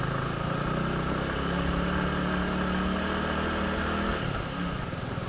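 Motorcycle engine running at low speed, its note steady and then dropping about four seconds in as the throttle eases off.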